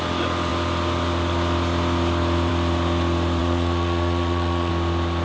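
Outboard motor on a small fishing boat running steadily at cruising speed, a constant hum that holds one pitch.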